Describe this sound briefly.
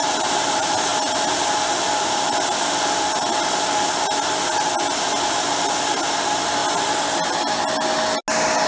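Homemade propane micro jet engine, a swirl burner fed by a high-velocity compressed-air jet, running lit: a loud steady rushing hiss with a steady whistling hum.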